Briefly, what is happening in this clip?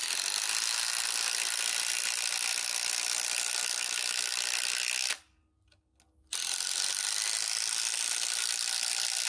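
Makita 18V impact driver hammering under load in four long runs, with a short stop between each.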